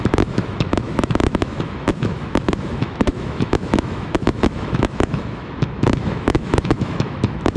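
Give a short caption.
Daytime firework display: a dense, continuous crackle of many small sharp reports from crackling stars falling out of colour-smoke shells.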